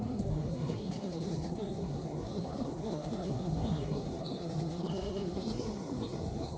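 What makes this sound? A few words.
bird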